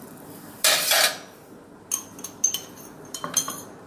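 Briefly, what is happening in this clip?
Metal kitchen utensils clattering and clinking against each other and the cookware.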